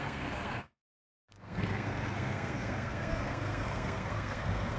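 Steady rushing splash of water jets falling from a pool bar's roof into a swimming pool. The sound drops out completely for about half a second, about half a second in, where the recording is cut.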